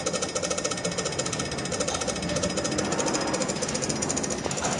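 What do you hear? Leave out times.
Steady rapid chattering and a high whine from a high-voltage discharge rig running on a low-pressure bell jar.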